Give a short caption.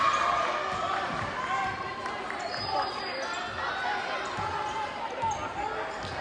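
Basketball dribbled on a hardwood gym floor, a run of short bounces, under the chatter and shouts of a crowd, all echoing in the gymnasium.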